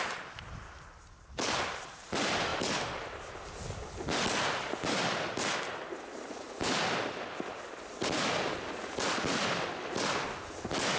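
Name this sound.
firework battery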